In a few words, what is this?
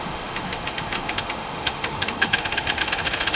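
clicks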